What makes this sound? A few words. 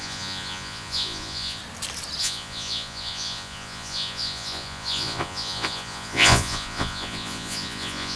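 bird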